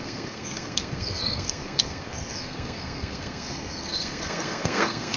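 A small bird calling over and over with short, high, sweeping chirps, against forest background sound. A few sharp clicks and light knocks are heard among the calls.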